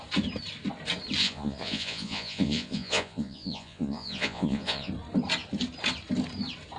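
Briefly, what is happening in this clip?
Chickens: chicks peep over and over in short, high, falling chirps, with a hen's low, regular clucking underneath.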